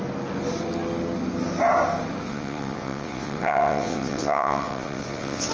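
German Shepherd dog giving three short, soft barks: one about one and a half seconds in, then two close together a couple of seconds later.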